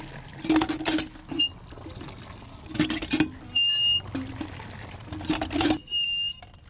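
Cast-iron hand pump being worked: water gushes from the spout in surges about every two and a half seconds, and between the surges the pump handle gives short, high squeaks.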